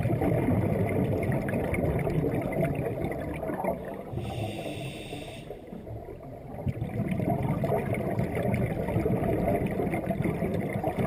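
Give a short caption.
Scuba diver breathing through an open-circuit regulator, muffled.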